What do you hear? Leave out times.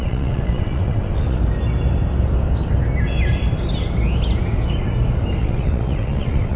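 Eastern wild turkey gobblers gobbling several times in the distance, mixed with scattered songbird calls, over a steady low background rumble.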